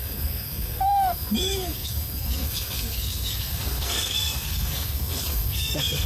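Animal calls: a few short hooting notes, each rising and falling in pitch, the loudest about half a second in, followed later by higher chirping calls, over a steady low rumble.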